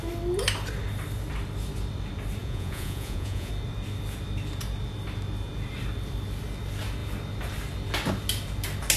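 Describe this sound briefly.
Kitchen food-prep handling over a steady low hum: faint scraping and tapping of a knife and bread on a wooden board.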